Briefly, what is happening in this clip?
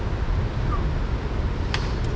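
Wind buffeting the microphone, a steady low rumble.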